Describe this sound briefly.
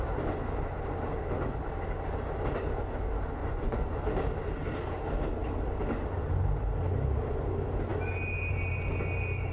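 Diesel railcar running along the track, heard from inside the car: a low engine drone with the wheels clicking over rail joints.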